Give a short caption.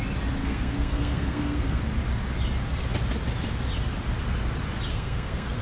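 Birds chirping.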